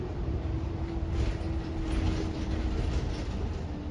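Cabin noise of a New Flyer XD40 diesel city bus under way: a steady low engine and road rumble with a faint whine that falls slightly in pitch as the bus slows for a stop. There is a patch of hissy rattle in the middle.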